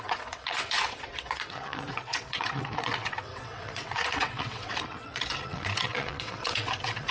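Stiff clear plastic blister pack crackling and clicking in irregular sharp snaps as it is cut and pried off its card with a small knife.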